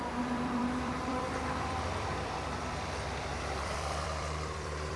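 Forage harvester and tractor engines running steadily while chopping maize, a deep continuous drone whose tone shifts about halfway through.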